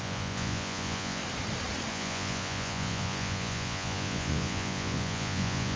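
Steady rain falling on the reservoir's water, an even hiss with a low rumble underneath.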